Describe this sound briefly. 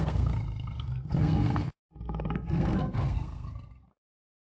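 Big-cat roaring.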